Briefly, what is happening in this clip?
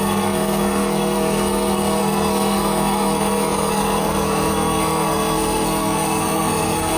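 CNC wood-turning lathe running, its spinning wooden blank being shaved by the fixed cutter: a steady machine whine with several held tones over the rush of cutting.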